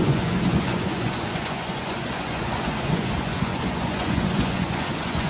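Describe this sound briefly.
Steady rain falling on garden plants and soil.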